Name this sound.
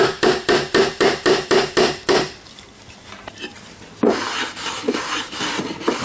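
hammer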